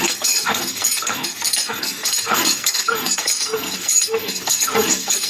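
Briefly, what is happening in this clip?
Old black single-cylinder desi diesel engine of the Ruston type running steadily.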